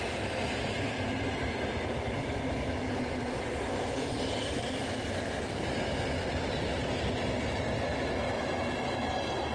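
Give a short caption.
Vintage passenger train passing at speed.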